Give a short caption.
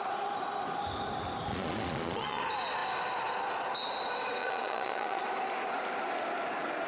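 Echoing sports-hall sound of an indoor futsal match: players' shouts mixed with shoe squeaks on the court and the ball being kicked.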